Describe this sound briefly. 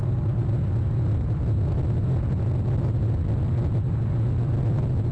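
Steady, loud low rumble without pauses or distinct events.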